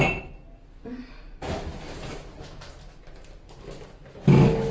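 Household objects being handled: a brief clatter at the start, a stretch of rustling, then a sudden knock about four and a half seconds in that rings briefly.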